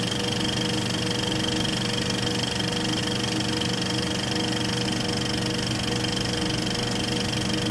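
Steady mechanical whirring hum with a constant high-pitched whine over it, unchanging throughout.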